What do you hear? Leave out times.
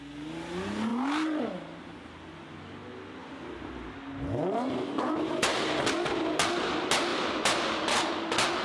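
Nissan GT-R's twin-turbo V6 on an Armytrix exhaust.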